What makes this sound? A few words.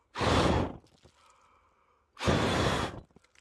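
blowing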